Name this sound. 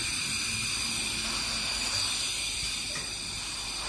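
compressed air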